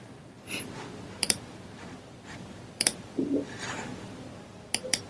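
A few sharp computer mouse clicks a second or two apart, with two in quick succession near the end.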